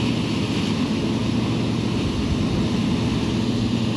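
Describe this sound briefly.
SeaStreak high-speed ferry running at speed: a steady low drone from its engines and waterjet drives over the even rush of the churning wake water.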